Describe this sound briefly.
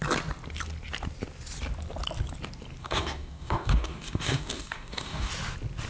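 Close-miked eating sounds: chewing and crunching of food.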